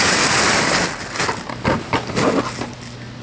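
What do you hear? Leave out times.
Shrink-wrapped plastic DVD cases being handled and set down on a stack.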